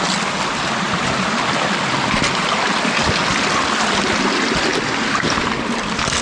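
A hillside burn (mountain stream) rushing over rocks, a steady wash of water, with a few footsteps and rustles from walking along a leafy, overgrown path.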